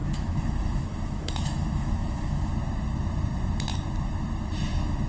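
Computer mouse clicks, three short sharp ones a second or two apart, over a steady low rumble of background noise that grows louder about a second in.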